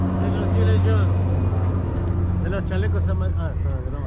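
An engine running steadily nearby, a constant low hum, with people talking over it.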